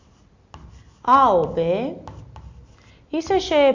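Chalk scratching and tapping on a chalkboard as letters are written, in faint short strokes. A woman's voice speaks loudly over it twice, about a second in and again near the end.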